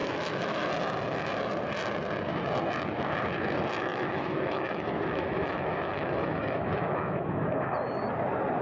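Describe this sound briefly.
An F-35A Lightning II's single F135 jet engine in flight, a loud, steady rush of engine noise.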